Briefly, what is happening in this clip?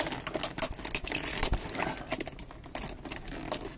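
Cardboard box and plastic-wrapped pet-food packs being handled.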